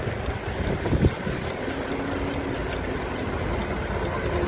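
Wind rumbling on the microphone and tyre noise from a bicycle rolling along a paved road, with a faint steady engine hum from traffic and a short knock about a second in.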